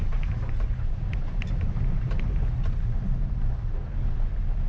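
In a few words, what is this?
car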